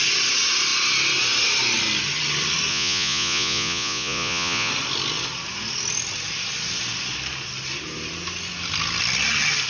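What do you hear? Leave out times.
Several off-road trial 4x4 engines revving hard under load as the trucks climb a steep rocky bank, the revs rising and falling and overlapping, over a steady high hiss.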